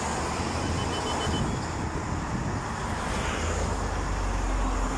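Steady outdoor rumble and hiss of road traffic with wind on the microphone; no blast or sharp bang is heard.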